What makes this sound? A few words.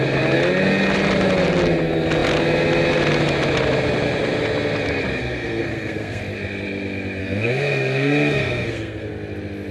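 snowmobile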